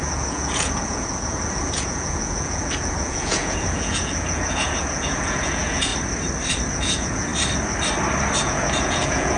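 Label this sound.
food preparation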